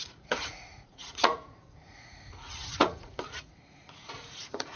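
Metal spoon scraping and knocking against a stainless steel pan while stirring thick slime full of foam beads: a series of separate clinks and scrapes, the loudest about one and a half seconds in and at three seconds.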